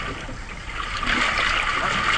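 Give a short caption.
Sea water washing and rushing around a small drifting boat, a hissing noise that swells and fades irregularly.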